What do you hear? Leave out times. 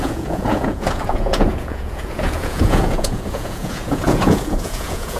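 Rummaging through a store dumpster: cardboard boxes, bags and loose items rustling, scraping and knocking in irregular bursts.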